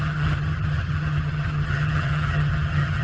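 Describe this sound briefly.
Piper Super Cub in cruise flight: the engine and propeller drone steadily, heard from the tail with a constant rush of wind noise over the microphone.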